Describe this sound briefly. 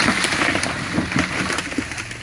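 Dry bamboo leaves, twigs and rocks crackling, snapping and crunching under the tyres of a modified Nissan Terrano 4x4 crawling slowly over rough ground, with branches scraping along its body.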